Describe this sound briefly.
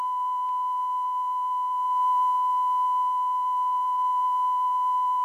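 Steady single-pitch line-up test tone played with colour bars, with a brief click just after it begins.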